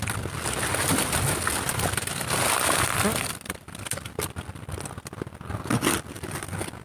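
Leafy stems and dry plants rustling and crackling as someone pushes through dense brush. Loudest about three seconds in, then a few scattered snaps.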